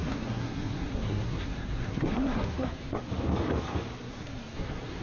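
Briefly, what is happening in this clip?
Metal tin loaf pans knocking and scraping as they are slid into place on the floor of a bakery deck oven, eight or nine irregular clanks and scrapes, over a steady low hum.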